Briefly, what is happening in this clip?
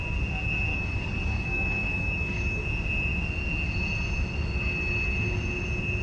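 Freight train cars rolling through a tight curve, their wheel flanges squealing in a steady high-pitched tone over a continuous low rumble of wheels on rail.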